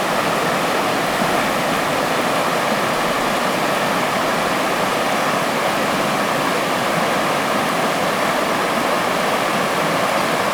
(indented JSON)
{
  "title": "達仁鄉大竹溪, Tuban, Daren Township - In the river bed",
  "date": "2018-04-13 15:07:00",
  "description": "In the river bed, traffic sound, Bird call, Stream sound\nZoom H2n MS+XY",
  "latitude": "22.45",
  "longitude": "120.88",
  "altitude": "134",
  "timezone": "Asia/Taipei"
}